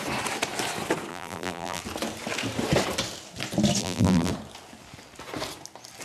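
Foam packing blocks rubbing and scraping against each other and the cardboard box as they are lifted out and set down, with a dull thump about three and a half seconds in.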